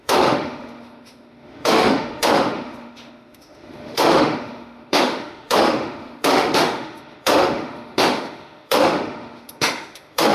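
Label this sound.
gunshot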